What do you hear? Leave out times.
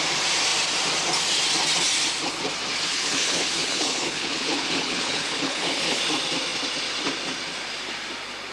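Trains running past on the track: a steady rumble of wheels on rail.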